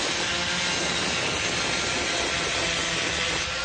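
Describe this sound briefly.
Angle grinder running without a break, grinding down weld seams on a steel car floor pan.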